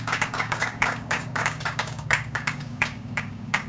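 Scattered hand clapping from a small crowd, many irregular claps that thin out and stop near the end, over a steady low hum.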